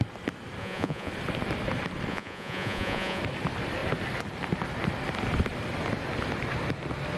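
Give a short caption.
Wind buffeting the microphone.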